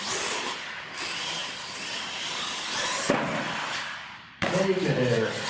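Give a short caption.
R/C monster truck's electric motor whining up and down as it speeds up and slows, with tyre noise on a concrete floor and several sharp knocks from the truck bumping and landing.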